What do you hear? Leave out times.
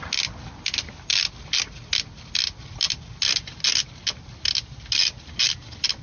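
Socket ratchet wrench being swung back and forth on a bolt at the car's alternator.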